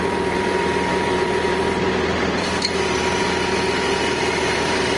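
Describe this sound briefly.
Komatsu GD535-5 motor grader's diesel engine running steadily, with a faint steady high whine alongside.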